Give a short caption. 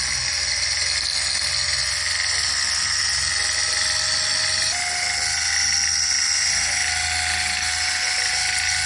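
Cyberdog Wheelbarrow balancing robot toy's gyroscope motor whirring steadily as it balances.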